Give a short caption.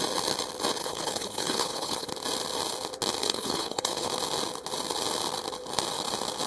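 Flux-core welding arc on thin stainless steel exhaust tubing, from an Easy-Flux 125 inverter welder.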